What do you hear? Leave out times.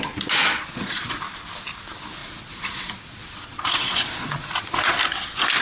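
Crinkling and rustling of the protective cover sheet on a diamond painting canvas as it is handled and peeled back.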